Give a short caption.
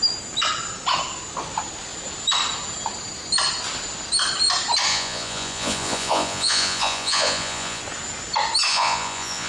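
Spider monkeys giving an irregular series of short, sharp barking calls, some with a clear high note, over a steady high insect buzz.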